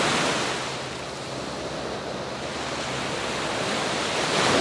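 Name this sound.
ocean waves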